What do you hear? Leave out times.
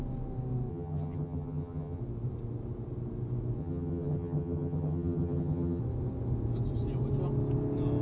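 Seat Leon Cupra 280's turbocharged 2.0-litre four-cylinder engine heard from inside the cabin, pulling hard and easing off through the gears and corners, its pitch rising and dropping again and again.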